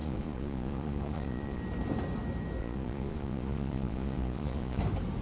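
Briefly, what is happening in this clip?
LA Metro P2550 light rail car running along the track, heard from inside the driver's cab.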